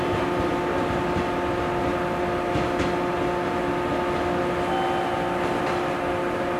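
Steady electric hum with a faint noisy rumble from a JR Kyushu 415 series electric train pulling slowly away, with a few faint clicks about two and a half and five and a half seconds in.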